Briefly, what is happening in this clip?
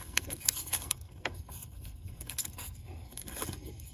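Small scattered clicks, taps and rustles from hands handling a corrugated air-intake hose, its metal bracket and the intake manifold on top of the engine.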